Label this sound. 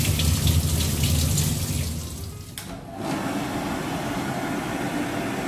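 running water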